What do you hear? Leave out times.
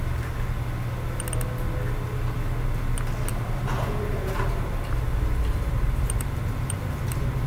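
Steady low hum with a background hiss, and short clicks of a computer mouse now and then, sometimes two or three in quick succession.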